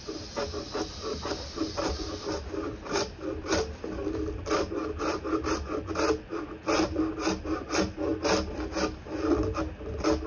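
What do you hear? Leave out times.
Drawknife peeling bark off a log in repeated short pulled strokes, the blade rasping and scraping along the wood, with brief pauses between runs of strokes.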